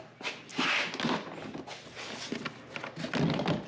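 Plastic body panel of a snowmobile being unlatched and pulled off by hand: rustling clicks and a sharp snap of the plastic about a second in, then a heavier thunk about three and a half seconds in.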